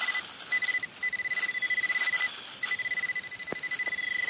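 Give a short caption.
Garrett pinpointer sounding its steady high alert tone in broken stretches as its tip is pushed and scraped through leaf litter and soil over a buried metal target, with scratching and a few clicks.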